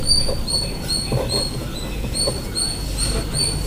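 Pen scratching on paper as words are handwritten, with a regular series of short high-pitched chirps, about three to four a second, that stop near the end. A louder low sound swells at the very start and fades within about a second.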